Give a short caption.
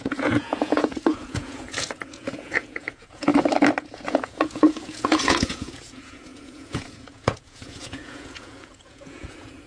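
Hard rat-poison tablets rattling in a plastic bottle as it is shaken, dropping out with light clicks and taps onto soil and wire mesh. The clicks come irregularly.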